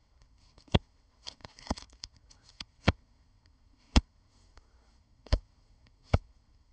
Sound effects > Objects / House appliances
Flicking a playing card, using the Zoom H2 Handy recorder from under a heavy blanket to avoid reverbs. Use it for whatever you want :)